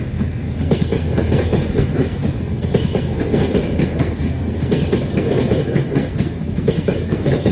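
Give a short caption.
A passenger train passes close by. First comes the steady low drone of the diesel locomotive's engine as it approaches, growing louder.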